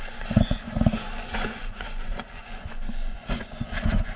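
Irregular knocks, thumps and rubbing from handling a fish in a landing net while it is unhooked.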